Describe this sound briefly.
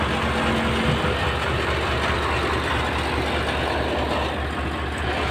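Mitsubishi Fuso truck's 10DC9 V10 diesel engine idling steadily after a new fan blade has been fitted.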